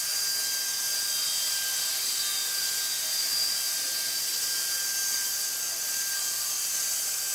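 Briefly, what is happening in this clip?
Band saw running and cutting wood.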